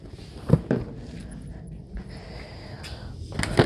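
Cardboard toy box being opened and handled: two sharp knocks about a second in and two more near the end, with rustling packaging between.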